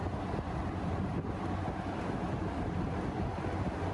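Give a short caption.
Large drum cooling fan running steadily: an even rush of air with a low hum underneath.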